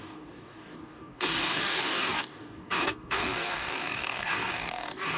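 Cordless drill run in short bursts, spinning a wooden piece held in its chuck as a makeshift lathe. A burst of about a second starts a little under one and a half seconds in, then a short blip, a longer run of nearly two seconds, and a few brief bursts near the end.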